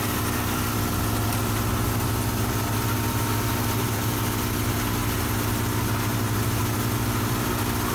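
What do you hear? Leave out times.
A sailboat's inboard engine running at a steady speed under way, a constant low hum that does not rise or fall.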